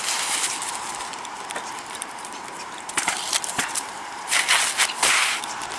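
Asphalt shingles and a paper shingle-bundle wrapper being handled on a roof, crinkling and scraping in several short bursts. The loudest come at the start and again about four and a half seconds in.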